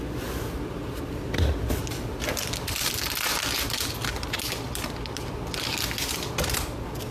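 Crinkling and rustling of plastic as trading cards are handled, in two spells a few seconds apart, with a single soft knock on the table about one and a half seconds in.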